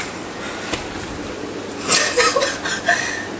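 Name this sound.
laughter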